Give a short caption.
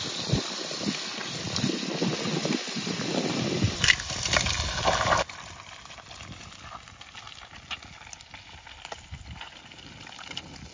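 Butter sizzling and bubbling in a copper pan as kenger (gundelia) stalks and an egg fry over a wood fire, with scattered small clicks.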